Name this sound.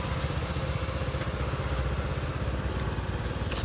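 bicycle riding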